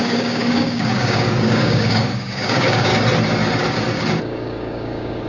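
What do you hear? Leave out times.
Wood lathe running while a hollowing tool's cutter cuts inside a spalted-wood hollow form.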